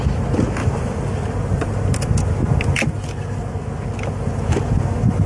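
Honey bees buzzing steadily around an open hive, with scattered light clicks and one sharp click about halfway through as a hive tool works plastic frames loose in the box.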